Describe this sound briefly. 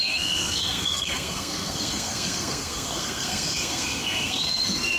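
Thin, high-pitched calls made of short level notes that jump abruptly up and down in pitch, in two spells, over a steady low background rumble.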